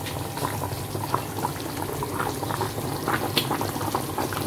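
Chicken stew in coconut milk boiling in an open pan: a steady bubbling, with many small bubbles popping at irregular moments.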